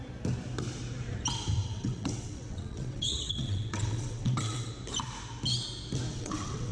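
Plastic pickleball struck by paddles in a fast rally: repeated sharp pops, about two a second, ringing in a large gym hall over a steady low hum.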